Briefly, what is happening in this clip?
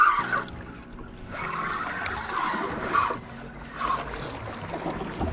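Spinning reel being cranked in two spells of winding, its gears whirring, with water lapping around the boat.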